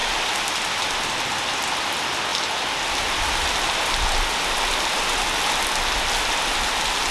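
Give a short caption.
Heavy rain pouring steadily onto the ground and puddles, an even hiss of many drops.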